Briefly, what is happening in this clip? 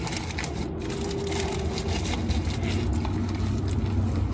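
Chewing a burger close to the microphone, with its paper wrapper crinkling in the hands: many small crackles and mouth clicks over a low steady hum.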